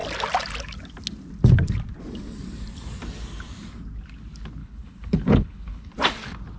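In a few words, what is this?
kayak paddle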